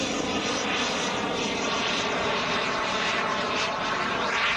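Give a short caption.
Twin JetsMunt Merlin model turbine jet engines of a giant-scale RC English Electric Lightning running at power as the model flies by.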